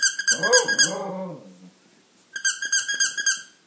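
A squeaky toy squeezed rapidly, about six or seven squeaks a second, in two quick runs. Under the end of the first run a dog lets out one falling howl lasting about a second and a half.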